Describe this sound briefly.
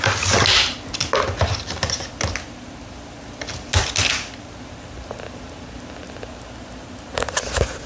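A toucan's beak and feet tapping, knocking and rustling at a cardboard phone box and its cable.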